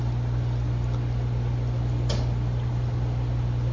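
Steady low hum of running aquarium equipment, with one light click a little past two seconds in.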